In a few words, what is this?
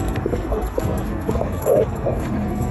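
footsteps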